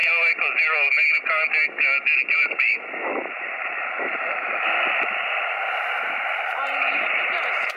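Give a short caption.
Yaesu FT-817ND portable transceiver's speaker playing 20-meter single-sideband reception: a steady hiss of band noise with the voices of distant stations coming through it.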